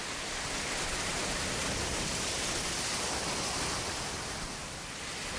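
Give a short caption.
Sea waves breaking and washing in over the shallows, in surges that swell and ebb.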